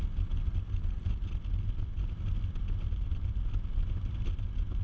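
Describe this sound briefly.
Harley-Davidson V-twin running steadily at cruising speed under a heavy low rumble of wind on a microphone mounted on the moving motorcycle.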